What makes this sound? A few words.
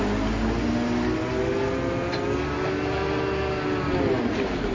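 excavator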